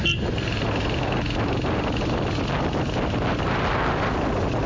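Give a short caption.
Royal Enfield Hunter 350's single-cylinder engine running under way at road speed, mixed with loud, steady wind rush on the microphone.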